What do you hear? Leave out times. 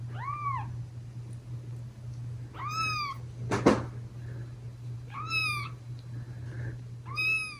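Newborn kittens mewing.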